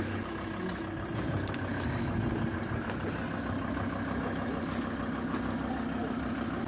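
Vehicle engine idling steadily while a wire dog crate is lifted into the back, with a few light metal rattles from the crate.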